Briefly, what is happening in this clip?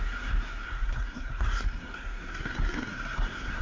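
Twinshock motocross bike engine running hard under the rider, its pitch rising and falling with the throttle, with heavy wind buffeting and bumps jolting the helmet-mounted microphone.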